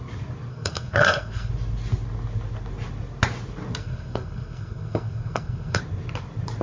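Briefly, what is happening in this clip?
Plastic spoon stirring pancake batter in a plastic bowl, knocking against the bowl in irregular sharp clicks.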